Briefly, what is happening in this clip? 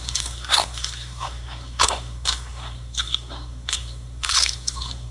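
Close-miked crunching and chewing of Pringles potato crisps: bursts of sharp crunches as chips are bitten and broken down, with quieter chewing between them.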